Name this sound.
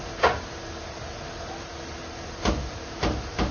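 hammer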